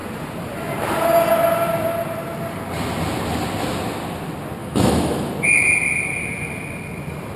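Echoing indoor ice rink ambience of skates and play. A sharp knock about four and a half seconds in, then a referee's whistle blown once, a steady high tone that fades over about a second and a half, stopping play.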